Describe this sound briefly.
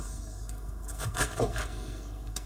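Kitchen knife chopping onion on a plastic cutting board: a few irregular knocks of the blade on the board.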